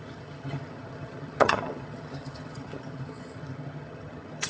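Small handling noises from a two-part epoxy syringe being picked up and worked over a piece of cardboard: one sharp click about one and a half seconds in, and a short scratchy hiss near the end. A steady low hum runs underneath.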